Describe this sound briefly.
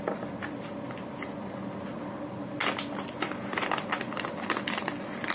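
Small packet of spare watch lugs and screws being opened and handled.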